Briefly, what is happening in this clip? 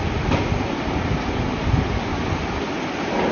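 Steady rushing room noise in a computer lab.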